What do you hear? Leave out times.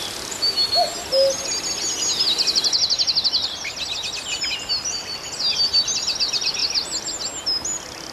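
Birdsong chorus: many small birds chirping and trilling. Under them a low two-note call.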